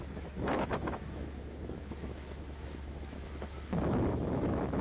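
Wind buffeting the microphone in gusts over the steady low drone of a passenger ferry's engine. There is a brief gust about a second in and a louder, lasting one from about four seconds.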